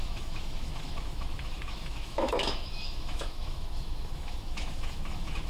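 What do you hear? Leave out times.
Harley-Davidson Dyna's chrome muffler being twisted and worked loose by hand on the exhaust pipe.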